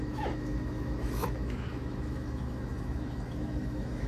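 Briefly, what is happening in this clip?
Cardboard lid of a MacBook Air box slid up off its base.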